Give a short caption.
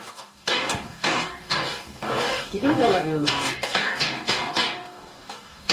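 Kotthu roti being chopped and mixed with a pair of metal blades on a hot flat iron griddle: rapid clattering metal-on-metal strikes over the sizzle of frying food.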